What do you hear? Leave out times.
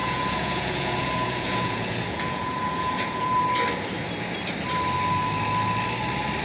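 Steady distant rumble of vehicle traffic around a railway yard.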